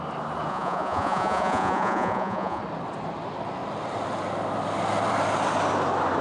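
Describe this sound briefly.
Highway traffic passing close by: three vehicles, each swelling up and fading away, with tyre and engine noise. The last one, a motor home, carries a low engine hum that dips in pitch as it goes past.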